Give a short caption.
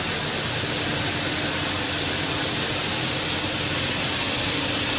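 Rotor-and-screen machine of a rigid PE/PP plastic washing line running steadily, its rotor flinging shredded plastic flakes against a perforated steel screen. A loud, even, hissing machine noise with a faint hum under it.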